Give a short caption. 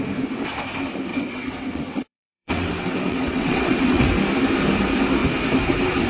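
Steady engine and road noise of a small open-sided passenger vehicle, heard from inside while it is moving.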